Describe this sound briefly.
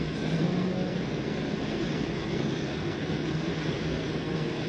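Freightliner Coronado glider semi truck's diesel engine running at low speed, heard from inside the cab as a steady hum.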